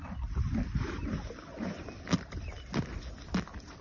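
A yearling colt grazing close up: quiet tearing and chewing of grass, with a few short, crisp tears, the loudest a little past two seconds in.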